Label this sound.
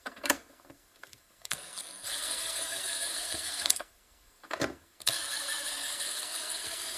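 power screwdriver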